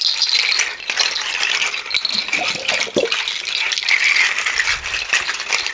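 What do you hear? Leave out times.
African plant-made rattles, bunches of dried seed pods strung on cords, swished and shaken by hand: a continuous dry rustling clatter of many small clicks that swells and eases as the bunches sway.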